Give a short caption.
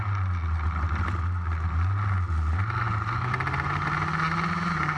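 HPI Baja 5B 1/5-scale RC buggy's two-stroke petrol engine, heard close up from its on-board camera, revving up and down again and again as the throttle is blipped and released.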